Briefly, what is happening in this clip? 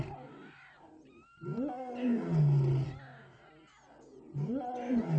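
Lions roaring.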